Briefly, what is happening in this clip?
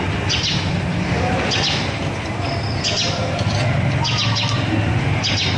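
Birds chirping steadily in quick, high repeated notes.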